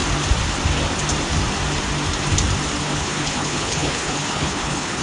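Rain falling steadily, with a few faint sharp drip taps.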